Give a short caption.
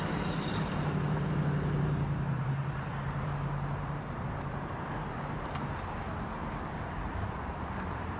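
Road traffic: cars passing on a city street.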